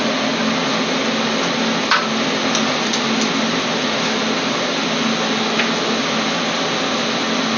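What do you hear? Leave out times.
Steady hum of a small motor or fan, with a few sharp clicks and knocks from tools being handled.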